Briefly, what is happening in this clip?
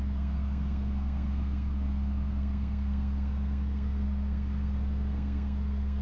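Diesel engine of a John Deere 7710 tractor running steadily, heard from inside its cab, together with a combine unloading grain through its auger into the grain cart.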